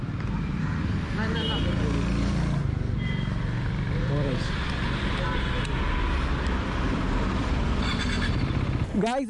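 A KTM Duke 390's single-cylinder engine idling steadily at close range, with faint voices behind it. The engine sound stops abruptly near the end as a man starts talking.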